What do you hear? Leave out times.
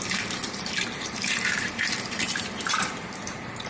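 A thin stream of tap water trickling into a steel bowl in a sink while hard-boiled eggs are peeled, with many small, sharp crackles and clicks of eggshell breaking off.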